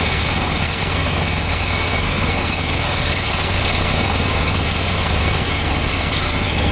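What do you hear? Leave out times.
Band sawmill running steadily while ripping a teak beam, with a constant low hum and a high, even whine from the blade.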